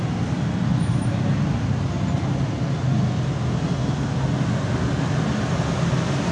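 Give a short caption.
Road traffic: motorbikes and cars driving past over a steady traffic hum.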